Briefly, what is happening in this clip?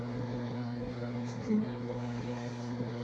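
Steady low electric hum over an even hiss, typical of an electric stand fan's motor running.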